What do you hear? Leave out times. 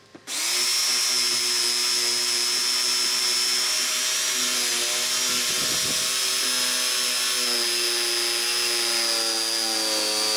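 Corded Makita jigsaw cutting into a thick wooden board.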